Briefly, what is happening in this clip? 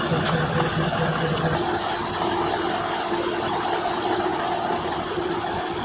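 Diesel engine of the small DC251 diesel locomotive idling with a steady hum.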